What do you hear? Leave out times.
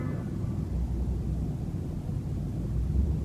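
Steady low rumble of background noise.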